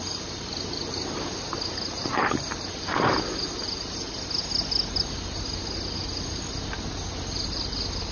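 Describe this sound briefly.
Night insects chirping in high, rapidly pulsed trains that repeat over and over.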